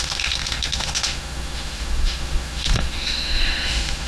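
Typing on a computer keyboard: a quick run of keystrokes typing out a short command, then a single firmer keystroke about three seconds in as the Enter key is pressed.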